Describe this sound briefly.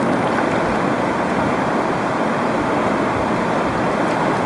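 Steady rushing of river rapids.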